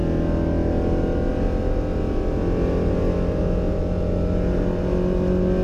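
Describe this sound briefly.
Built 1.9-litre B18C four-cylinder engine of a Honda Civic EG6 with a custom header, heard from inside the stripped cabin under hard track driving.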